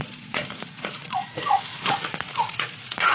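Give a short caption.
Chopped chicken pieces sizzling as they fry in a wok, with a spatula scraping and clacking against the pan at irregular moments as the meat is stirred.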